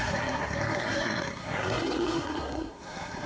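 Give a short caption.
Tigers roaring, a string of loud deep calls from separate takes, each breaking off suddenly into the next.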